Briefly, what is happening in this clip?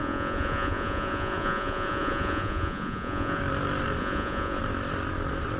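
Enduro dirt bike engine running under way, its revs rising and falling as it is ridden over rough trail, with a few knocks and clatter from the terrain.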